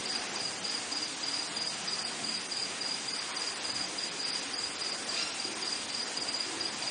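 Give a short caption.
Crickets chirping in a steady, evenly pulsing high trill over an even hiss of rain.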